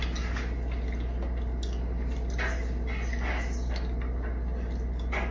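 A few soft clinks and scrapes of a kitchen spatula against a plate, over a low steady hum.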